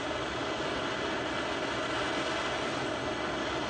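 Handheld gas torch burning steadily, a continuous even rush of flame, as its blue flame is held on one spot of a steel AK receiver to bring it to an even cherry red for a spot heat treat.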